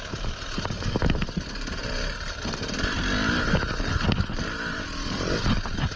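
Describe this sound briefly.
Enduro motorcycle engine revving up and down as it rides a rough forest trail, with frequent short knocks and clatter.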